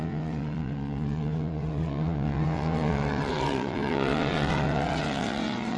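Car engine held at high revs during a tyre-smoking burnout. Its pitch dips and climbs again about halfway through.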